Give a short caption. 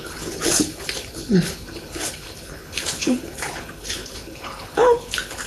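Close-up eating sounds: wet chewing, smacking and slurping of noodles and corn, in scattered short bursts.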